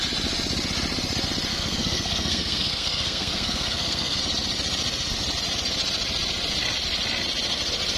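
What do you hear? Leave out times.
Homemade engine-driven circular sawmill ripping an acacia slab lengthwise: the big blade's high, steady cutting noise over the engine running.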